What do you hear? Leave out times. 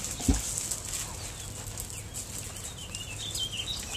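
Puppies moving about and playing on gravel: scattered crunches and clicks of paws and toys on the stones.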